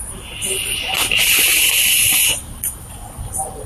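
A man blowing out a long, breathy exhale through his lips, as after a drag on a cigarette. It starts with a faint click about a second in and lasts about a second and a half.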